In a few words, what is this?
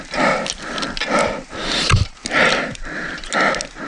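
breathing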